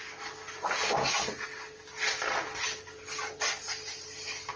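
Paper rustling and handling as a paperback picture book's cover is opened and its pages turned by hand: a few short rustles, the loudest about a second in.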